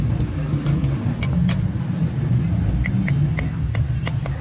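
About ten sharp wooden clicks and knocks as peeled sticks are bent into the weave of a basket and trimmed with a sickle, heard over a steady low rumble.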